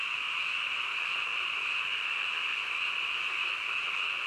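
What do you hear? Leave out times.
Dense chorus of many frogs calling at once, merging into a steady, unbroken din.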